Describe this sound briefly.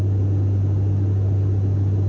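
Steady drone of an ATR 72-500 turboprop in cruise, heard inside the cabin near the propeller: a loud, even, low propeller hum over a rumble from the Pratt & Whitney PW127 engines and the airflow.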